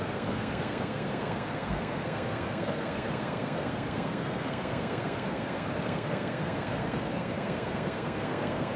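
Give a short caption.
Steady rush of fast-flowing river water churning below a dam and spilling past a bridge pier.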